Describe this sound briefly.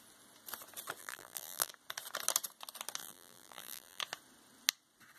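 Plastic packaging crinkling and rustling in irregular bursts with sharp crackles: a plastic postal mailer being torn open and a cable adapter pulled out of its plastic bag.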